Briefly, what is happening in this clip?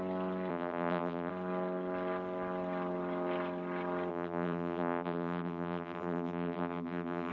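Propeller-driven light aircraft's engine droning overhead.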